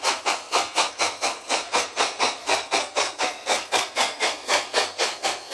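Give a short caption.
Narrow-gauge steam locomotive working hard.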